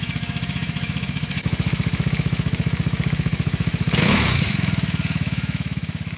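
Vespa GTS single-cylinder four-stroke scooter engine running through a Polini aftermarket muffler, a steady low pulsing exhaust note that steps up in loudness about a second in. A brief rushing burst about four seconds in is the loudest moment.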